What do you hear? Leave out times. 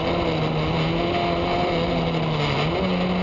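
Open-wheeled car's engine driven hard through an autocross course.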